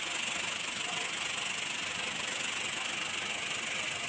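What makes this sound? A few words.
factory machinery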